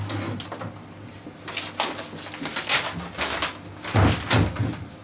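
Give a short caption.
Plastic water bottles being handled and pulled off a cabinet shelf: a string of light knocks and crinkles of thin plastic.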